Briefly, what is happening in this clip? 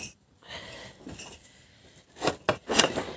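Pieces of wood knocking and clattering as they are handled and stacked in a wooden crate: a handful of separate sharp knocks.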